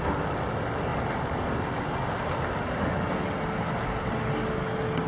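Wind buffeting the microphone: a steady, rumbling noise heaviest in the low end, with a faint steady tone from about halfway through until near the end.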